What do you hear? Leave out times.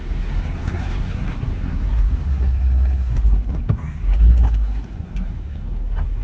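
A 4x4 driving slowly over a rough dirt trail: a low engine and drivetrain rumble that rises and falls.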